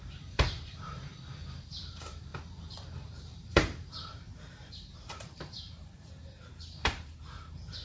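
Three thuds about three seconds apart, the steady rhythm of a person doing burpees on the floor. Short bird chirps sound in the background over a low steady hum.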